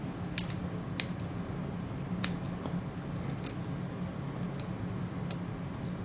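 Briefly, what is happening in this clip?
Small screwdriver working a tiny screw in a plastic toy robot figure: scattered light clicks and ticks of metal on plastic, about a dozen at irregular intervals, over a faint steady hum.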